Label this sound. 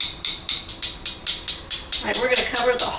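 sieve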